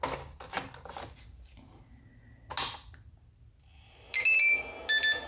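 A few handling clicks as the connector is plugged in and the start button is pressed. Then the Traxxas EZ-Peak Dual charger beeps twice in quick succession as it starts charging the revived LiPo battery, and a steady whir starts with the beeps and keeps going.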